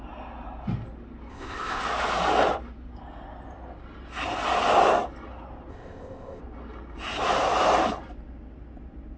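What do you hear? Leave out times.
A person blowing hard on wet poured paint to push it across the surface.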